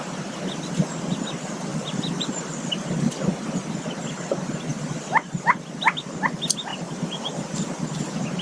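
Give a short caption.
Mallard ducklings peeping.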